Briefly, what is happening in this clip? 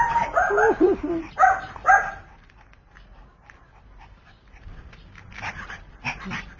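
Pomeranian's high yaps and whines during rough play.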